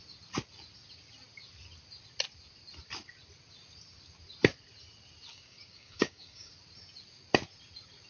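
Coconuts knocking against one another as they are dropped one at a time into a sack: six sharp knocks at irregular intervals, over a faint steady high-pitched background.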